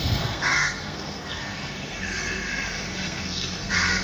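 A bird calling in the background, with one short harsh call under a second in and another near the end, over a low steady hum.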